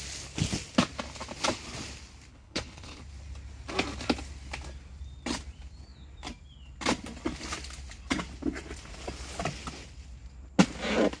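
Pole-mounted harvesting sickle hacking and pulling through oil palm frond stalks: about a dozen sharp cracking strokes, irregularly spaced, with the rustle of palm fronds.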